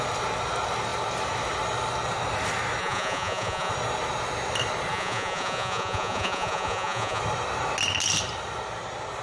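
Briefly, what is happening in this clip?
Handheld heat gun running steadily, blowing hot air onto the old caulk behind a granite backsplash to soften it. A few small clicks.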